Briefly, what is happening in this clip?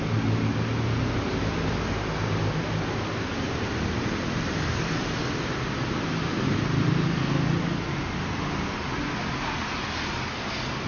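Road traffic: motor vehicle engines passing and idling, the sound swelling and fading several times over a steady rumble.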